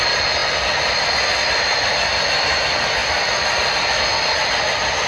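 Steady hiss of rain, with an HO scale model freight train rolling past.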